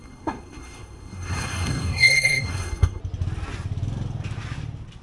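A motor vehicle passing close by, its engine rumbling, with a short high-pitched squeal about two seconds in that is the loudest moment, and a single knock just after.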